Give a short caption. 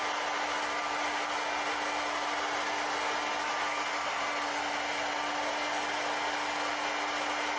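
Handheld hair dryer running steadily: a constant rush of blown air with a steady hum underneath, used to warm an LED strip so it bends around a snowboard's nose.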